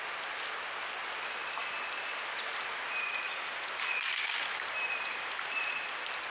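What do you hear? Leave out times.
Tropical forest ambience from a trail camera: insects droning and trilling steadily at a high pitch, with repeated chirps and scattered bird calls.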